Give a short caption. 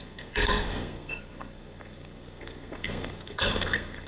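Metal spoon scraping and clinking against a bowl several times, with close-up chewing of a mouthful of macaroni and cheese between the clinks.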